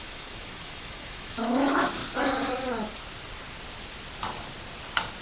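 Small dog vocalizing twice in quick succession about one and a half seconds in, two short pitched calls that bend in pitch. Two sharp clicks follow near the end.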